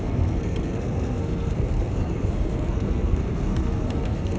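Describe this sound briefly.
Steady road and tyre noise inside a moving car, a low rumble.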